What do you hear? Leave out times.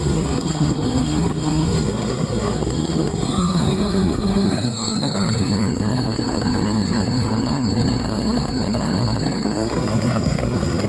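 Wind rushing over an onboard camera on a radio-controlled model glider.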